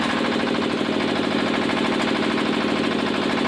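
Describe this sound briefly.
Air-cooled PDPL Swaraj 14 HP single-cylinder diesel engine driving a generator, running steadily with a rapid, even knocking beat, freshly started.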